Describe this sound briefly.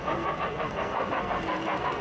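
HO-scale model trains running on a layout: a steady fast clatter of wheels on the track as a long intermodal train behind an orange diesel passes close.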